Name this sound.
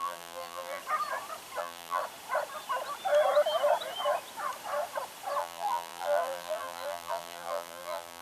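hounds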